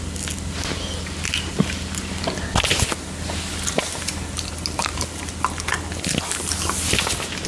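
A dog biting and chewing teriyaki beef jerky: irregular sharp clicks and crunches, the loudest a little under three seconds in.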